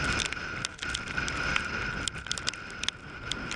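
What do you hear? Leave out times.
Strong storm wind buffeting the camera microphone in rough, rising and falling gusts, with a thin steady whistle underneath.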